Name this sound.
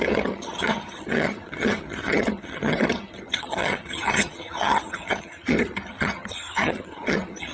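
ice chewing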